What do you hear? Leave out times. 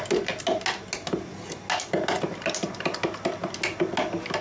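A long plastic spoon stirring yeast into water in a plastic measuring jug, with quick, rapid clicks and taps as it knocks against the jug's sides.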